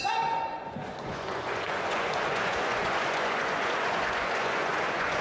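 A boxing ring bell rings right at the start, marking the end of a round, and dies away within about a second. The crowd applauds steadily for the rest.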